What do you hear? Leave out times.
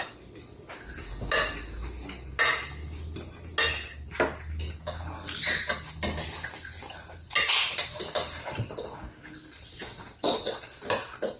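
Metal fork clinking and scraping against a ceramic plate while eating: irregular sharp clinks and a few short scrapes.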